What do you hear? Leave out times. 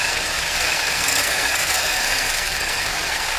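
Electric hand mixer running steadily, its whisk beaters churning a light egg-yolk and sugar foam in a glass bowl.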